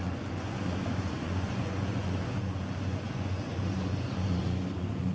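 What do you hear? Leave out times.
Diesel-electric locomotive running with a steady low engine drone over a broad rumble of the moving train.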